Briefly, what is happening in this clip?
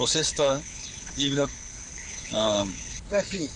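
A steady, high-pitched insect drone runs under the on-location sound, broken by short phrases of a man's voice.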